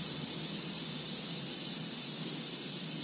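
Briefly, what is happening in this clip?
A steady high-pitched hiss.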